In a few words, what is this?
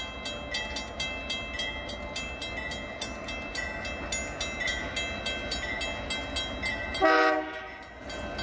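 crossing bell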